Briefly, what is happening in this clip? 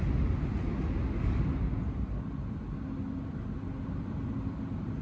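Santiago Metro NS-07 rubber-tyred train standing at the platform, its onboard equipment giving a steady low hum with a pulsing tone.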